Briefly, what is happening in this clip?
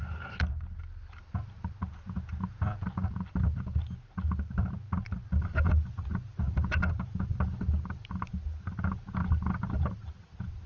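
Water sloshing and slapping against a floating camera housing bobbing at the sea surface.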